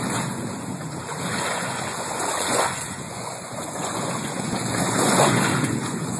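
Small waves lapping and washing on a pebble shoreline, a steady splashing hiss that swells and eases every couple of seconds.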